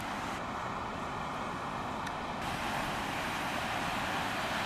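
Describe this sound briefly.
Steady roar of breaking ocean surf, swelling and easing slightly.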